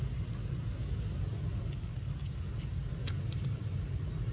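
A steady low rumble, with a few faint clicks about three seconds in.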